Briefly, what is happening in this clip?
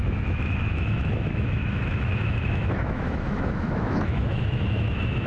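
Wind buffeting the microphone of a Nami Burn-E electric scooter at speed.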